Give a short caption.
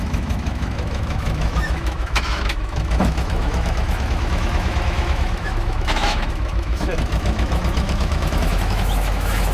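Older farm tractor's diesel engine running steadily under load while it pulls a tine cultivator through tilled soil, heard from inside the cab.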